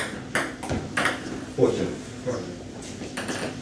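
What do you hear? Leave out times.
Table tennis ball clicking off the table and paddles in rallies.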